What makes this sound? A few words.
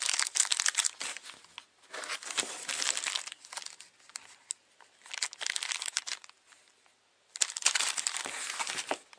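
plastic packaging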